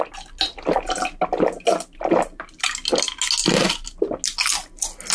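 A person gulping a fizzy dark soft drink in a run of short, uneven swallows, with wet liquid and fizzing sounds close to the microphone.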